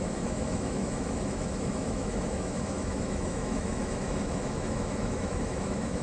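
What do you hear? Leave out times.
Brass pressurised kerosene stove burning, a steady rushing noise from its burner flame with a low rumble underneath.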